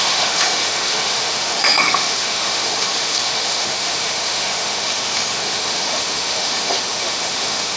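Marinated chicken livers sizzling in hot oil with onions and tomatoes in a pan: a steady frying hiss with a few small pops. A short sharp clink about one and a half seconds in.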